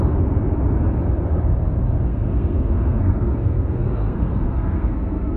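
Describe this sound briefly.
Airbus A319CJ's twin CFM56 turbofan engines at takeoff power as the jet climbs away.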